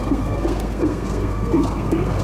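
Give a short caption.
Show-jumping horse cantering and blowing out in time with its strides.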